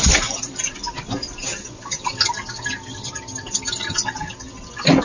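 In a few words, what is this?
thumps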